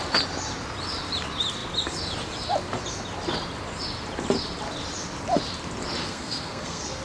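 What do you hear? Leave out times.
Muscovy ducklings peeping, a continual run of short high-pitched chirps, with a few brief lower calls from adult fowl among them.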